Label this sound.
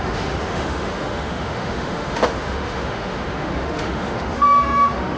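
backup alarm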